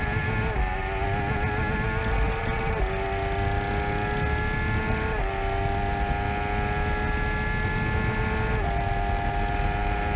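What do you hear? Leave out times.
Single-seater race car engine heard from the cockpit under full throttle.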